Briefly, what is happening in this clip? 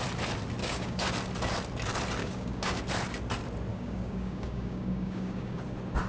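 Battered green peppers deep-frying in oil with a steady sizzle.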